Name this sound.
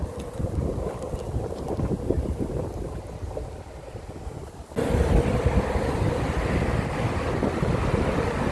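skateboard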